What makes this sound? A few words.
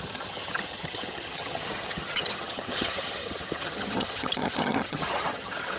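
engine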